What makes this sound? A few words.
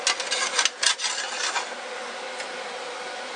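metal plate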